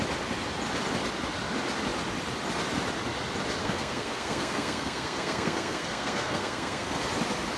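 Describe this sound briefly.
Electric multiple-unit passenger train running past close below on the tracks.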